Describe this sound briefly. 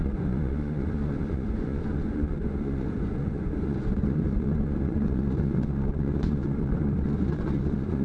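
Jet airliner's engines at taxi power, heard inside the cabin as a steady low drone while the plane taxis to the runway.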